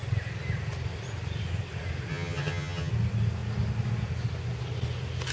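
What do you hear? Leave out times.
Outdoor ambience: a steady low hum.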